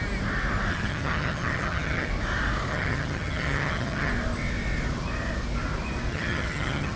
cakovice, park, rooks
Colony of nesting rooks, one of the biggest in Prague.
27 May 2011, ~13:00